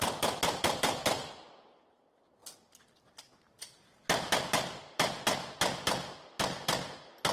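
Handgun fired in rapid strings: about six quick shots, a pause with a few faint ticks, then about fifteen more shots in fast succession, each a sharp crack.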